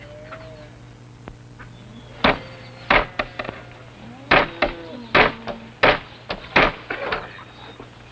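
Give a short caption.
Cattle bawling.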